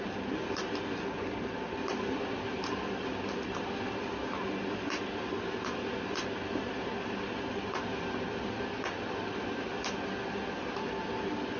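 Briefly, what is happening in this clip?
A cockatoo chewing a red toy ring with its beak.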